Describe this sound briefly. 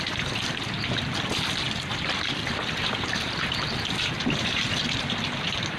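Water from a garden hose running and splashing over a scooter's underside as it is washed, with scattered drips and small ticks.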